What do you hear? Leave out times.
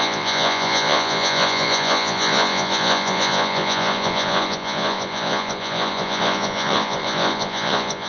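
Old Ruston Hornsby stationary diesel engine running steadily with an even, rhythmic clatter.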